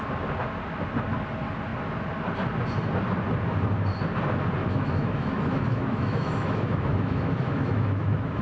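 Ganz-MÁVAG metro car of Budapest's M1 line running through the tunnel, heard from inside the car: a steady rumble of wheels and running gear on the rails that grows a little louder about three and a half seconds in.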